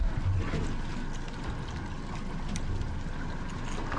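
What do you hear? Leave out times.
Steady wind and water noise aboard a fishing boat.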